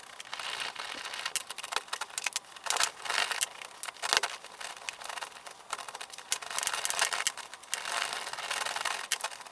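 A socket ratchet clicking and a steel spanner scraping and knocking on the bolts of a steel clamping jig as the bolts are undone. The sound comes in runs of rapid clicks a second or two long, with single metallic knocks between them.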